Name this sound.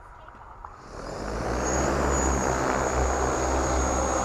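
drone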